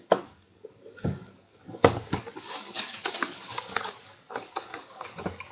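A cardboard product box being handled and opened by hand on a wooden table. There are a few sharp knocks and taps, the loudest about one and a half seconds in, then a stretch of scraping and rustling of cardboard and packaging with many small clicks.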